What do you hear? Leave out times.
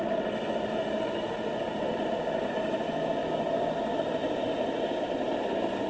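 Steady underwater noise picked up by a submerged camera in its housing: an even hiss with a faint, constant hum of several steady tones and no distinct events.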